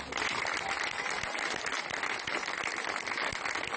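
Audience applauding: many hands clapping in a dense, steady patter that begins just after a brass band's piece ends.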